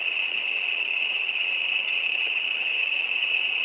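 Night insects chirring in a steady, high-pitched continuous trill.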